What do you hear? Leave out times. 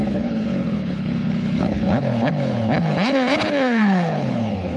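Triumph Street Triple 765 RS inline three-cylinder engine through an SC Project full titanium exhaust, standing and blipped over and over: each rev rises and drops back to a steady idle.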